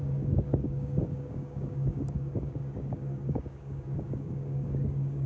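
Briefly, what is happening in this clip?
A fireboat's engines running steadily underway, a constant low drone, with wind buffeting the microphone in irregular gusts.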